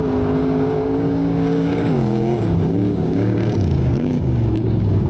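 Truck engine revving hard, held at high revs for about two and a half seconds, then dropping off and rising and falling again in short swells.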